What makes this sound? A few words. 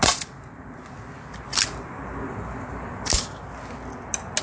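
airsoft pistol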